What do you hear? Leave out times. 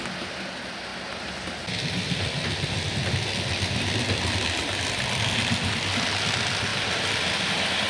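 Model trains running on the layout: wheels rolling along the rails with a steady rushing hiss over a low motor hum.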